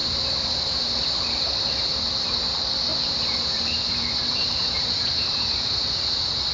Shuishang Ln., Puli Township - A small village in the morning
A small village in the morning, Bird calls, Crowing sounds, Dogs barking
Zoom H2n MS+XY